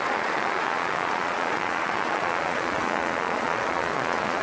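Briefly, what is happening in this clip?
Large audience applauding.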